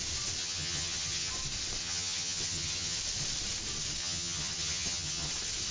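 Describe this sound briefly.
Steady sizzling hiss of pork strips hanging in a wood-fired smoker, their fat sweating out and dripping, with a low, uneven rumble underneath.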